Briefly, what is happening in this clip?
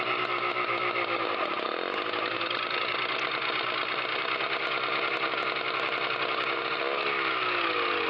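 Engine of an old Niva combine harvester running.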